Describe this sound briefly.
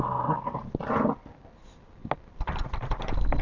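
Boxer pups play-fighting: short dog vocalisations and scuffling on bedding in irregular bursts.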